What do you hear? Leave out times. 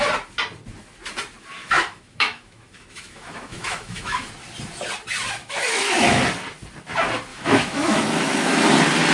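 Large latex balloon squeezed and rubbed under someone sitting and pressing on it, a sit-pop attempt: irregular bursts of rubbing and squeaking.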